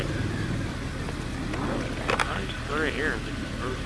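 2005 Suzuki GSX-R1000 inline-four with a full Yoshimura exhaust running at low speed, a steady low rumble, with a faint voice over the helmet intercom about three seconds in.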